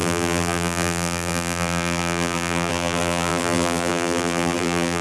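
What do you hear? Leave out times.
The small engine of a MARKO tiller with a belt-driven snow-thrower attachment.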